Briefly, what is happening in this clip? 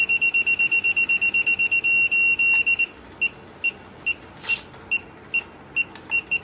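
Radio-control low-battery alarm beeping, a sign that the battery is running low.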